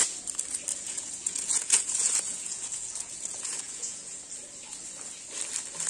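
Thin black plastic polybag being pulled open and its sides peeled apart by hand: crinkling and rustling of plastic with many sharp crackles. The sound cuts off suddenly near the end.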